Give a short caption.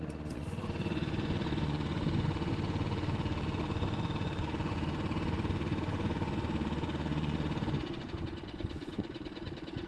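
Small outboard motor running steadily as it drives an inflatable boat.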